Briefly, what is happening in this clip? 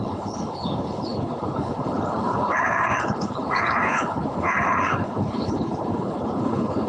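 Carrion crow cawing.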